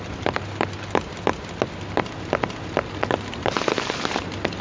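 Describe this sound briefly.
Rain falling.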